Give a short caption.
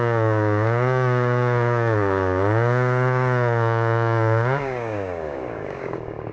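Stihl 015 one-handed chainsaw's two-stroke engine running at full throttle while cutting a log, its pitch dipping and recovering as the chain bites.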